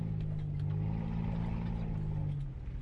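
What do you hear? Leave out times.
Off-road 4x4's engine running under load on a muddy track, its revs falling and rising several times as it works through the ruts.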